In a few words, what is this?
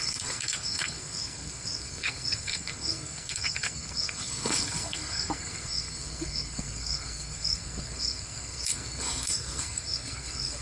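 insect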